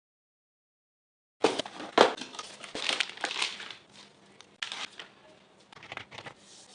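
Plastic zip bag of raw chicken crinkling as it is handled and opened, starting about one and a half seconds in. After that come quieter handling sounds and a few soft slaps as the chicken breasts are laid on a wooden cutting board.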